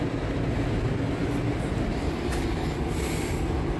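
Steady low background rumble of shop room noise, with a few faint clicks and a brief rustle near the end as a cast port mold is handled and set down on a steel bench.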